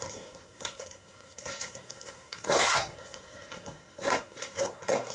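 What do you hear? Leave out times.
Zipper on a clear plastic toiletry bag being worked in short strokes, with the rustle of the plastic being handled.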